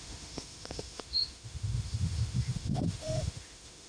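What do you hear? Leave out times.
Birds calling.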